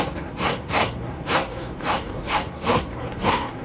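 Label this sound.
sniffing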